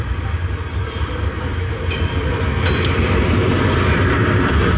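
Norfolk Southern freight train of loaded coal hopper cars rolling past: a steady rumble of steel wheels on the rails that grows louder over the second half.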